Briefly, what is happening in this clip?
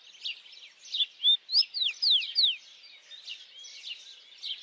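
Songbirds singing.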